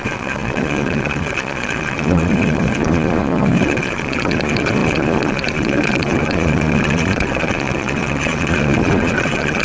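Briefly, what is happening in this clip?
Wind buffeting the microphone of a kite-lifted camera rig.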